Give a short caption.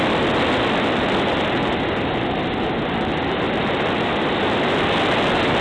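Loud, steady rush of airflow over the microphone of a camera mounted on a Grunau Baby glider in flight, with a faint humming tone that comes and goes.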